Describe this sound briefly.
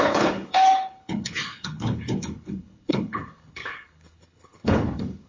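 Irregular metallic clanks and knocks as the chain and clamp hardware of a dent-pulling post are handled and fitted.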